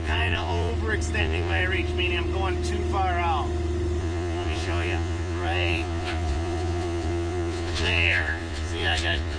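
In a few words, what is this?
excavator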